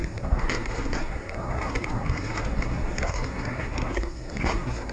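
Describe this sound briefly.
A 2016 GT Fury World Cup downhill mountain bike riding fast down a dirt and gravel trail: a constant rush of tyres on the dirt, with frequent rattles and knocks from the bike over bumps.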